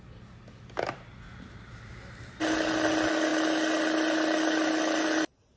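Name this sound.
food processor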